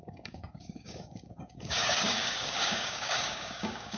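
A bull running across a dirt corral, its hooves knocking on the ground, with a loud rushing noise that starts about halfway through and lasts about two seconds.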